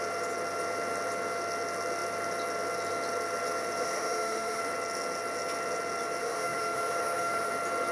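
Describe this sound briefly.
Steady electrical hum with a thin, high-pitched whine over a soft hiss, unchanging throughout.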